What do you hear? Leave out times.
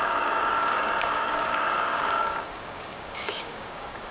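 RC model lobster boat's motor whining steadily at a few fixed pitches.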